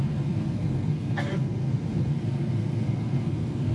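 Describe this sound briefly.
Steady low cabin noise of a Boeing 777-300ER in flight: airflow over the fuselage and the hum of its GE90 engines, heard from inside the passenger cabin.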